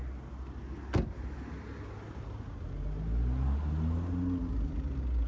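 Wind rumbling on the microphone, with a single car-door thud about a second in and a hum that rises and falls a little past the middle.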